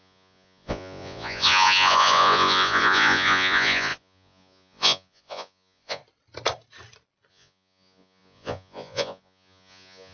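Red juice poured from a small plastic toy blender jug into a toy teacup: a splashing, trickling fill of about three seconds that starts about a second in and stops suddenly. Then a handful of light plastic clicks and taps as the toy pieces are set down.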